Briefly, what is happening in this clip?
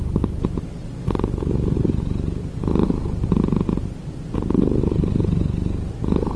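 Domestic cat purring steadily.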